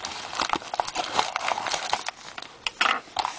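Paper mailing envelope being torn and pulled open by hand: a dense crackling rustle of paper. It dips briefly about two and a half seconds in, then comes back in a short burst.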